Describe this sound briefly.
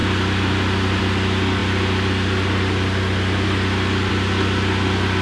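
Miller Trailblazer 302 Diesel welder-generator's Kubota three-cylinder diesel engine running at a steady speed.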